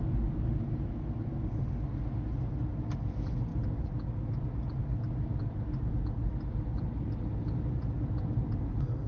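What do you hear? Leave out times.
Steady low rumble of a car driving at city speed, heard inside its cabin: engine and tyre noise on the road.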